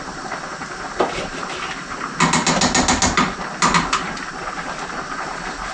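Gas range burner igniter clicking rapidly, a run of about eight clicks and then a shorter second run, as a burner is lit.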